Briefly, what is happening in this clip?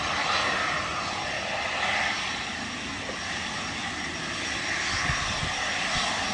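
Twin rear-mounted turbofan engines of a business jet running at low power as it taxis: a steady jet rush.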